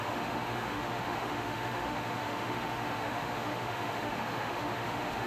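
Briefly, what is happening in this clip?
2001 Carrier 5-ton air conditioner running steadily: a constant hum with a few held tones over an even, airy fan noise.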